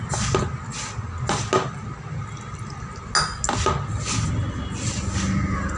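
A hand mixing damp rice flour and roasted rava in a metal bowl: a soft gritty rustle of the crumbly flour, broken by about five sharp knocks against the bowl's metal side.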